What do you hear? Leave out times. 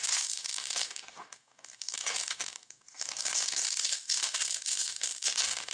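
Foil trading-card booster pack wrapper crinkling as it is handled and torn open, in three stretches broken by two short pauses.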